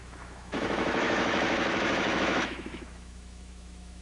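An M2 carbine firing a single full-automatic burst of about two seconds, the rapid shots of .30 Carbine rounds running together at roughly 750 rounds a minute. The burst starts under a second in and cuts off sharply.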